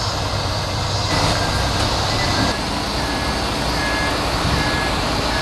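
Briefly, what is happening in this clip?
Kanto Railway diesel railcar 2101 pulling into a station platform and coming to a stop.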